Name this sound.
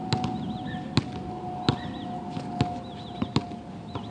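basketball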